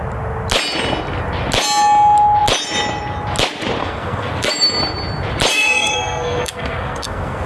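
Rock Island Armory AL 9.0 revolver firing 9mm rounds in a steady string of shots about a second apart, each shot followed by a short metallic ring.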